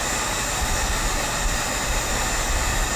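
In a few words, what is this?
heat gun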